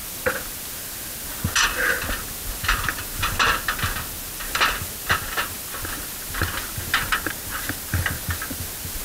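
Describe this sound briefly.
Scattered knocks, taps and scrapes of gloved hands and feet climbing a ladder up to a zipwire platform, close to a head-mounted camera.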